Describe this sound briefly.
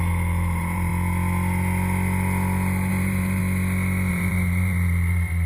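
Motorcycle engine running under way at road speed.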